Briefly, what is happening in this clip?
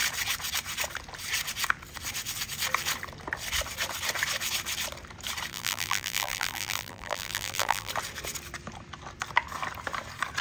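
A stiff brush scrubbing a black binocular part in soapy water, stroke after stroke.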